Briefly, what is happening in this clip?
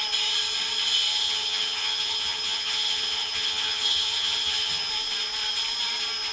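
Cordless drill motor running steadily with a constant whine as it spins a 7-inch vinyl record, while a sewing needle in a rolled paper cone rides the grooves and gives a thin, scratchy playback.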